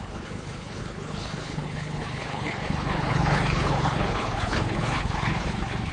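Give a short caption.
Steady outdoor background noise, a low rumble with hiss.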